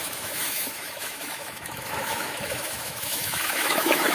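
Dry rice grains pouring from a plastic bag into a large metal pot with a steady hiss. About three and a half seconds in, water starts pouring onto the rice and the sound grows louder.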